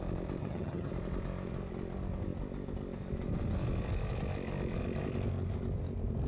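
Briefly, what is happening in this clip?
Two-stroke engine of an Echo PAS-280 power head with a pole saw attachment, running steadily.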